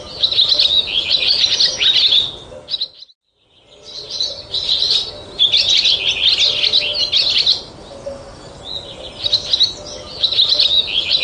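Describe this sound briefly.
Small birds chirping in quick clusters of high twittering notes.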